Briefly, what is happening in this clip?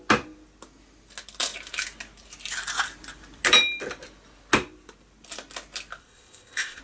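Raw eggs being cracked open by hand.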